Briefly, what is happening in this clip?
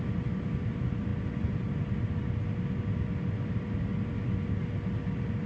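Cabin noise of a Fokker 50 on approach: the steady drone of its twin turboprop engines and six-bladed propellers.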